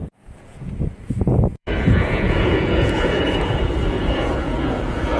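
Steady aircraft engine noise that starts abruptly about one and a half seconds in, after a brief dropout. Before it there is quieter, patchy outdoor sound.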